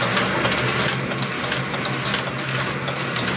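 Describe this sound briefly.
EFS Pro envelope sealer running: its motor and conveyor belts give a loud, steady hum over a whirring rush, with a faint regular beat.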